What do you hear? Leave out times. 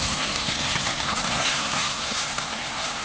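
Flames rushing up from a pan of cooking oil that has caught fire over a campfire, with a few crackles.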